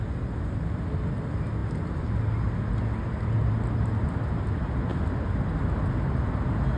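Steady low outdoor background rumble with no clear single event, slightly louder in the second half.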